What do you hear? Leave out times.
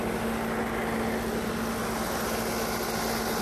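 Steady rumble of road traffic and construction machinery, with a constant low hum running underneath.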